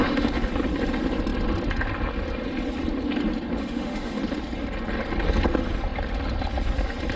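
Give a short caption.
Mountain bike riding down a dirt singletrack: steady low rumble of wind on the microphone and tyres rolling over dirt and gravel, with an occasional knock from the bike going over bumps.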